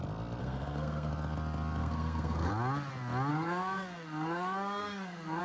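Kawasaki TG25 two-stroke brush-cutter engine starts suddenly and runs steadily for about three seconds, then is revved up and down about four times before dropping back. It is running on fuel added by hand, and its carburetor air setting still needs adjusting.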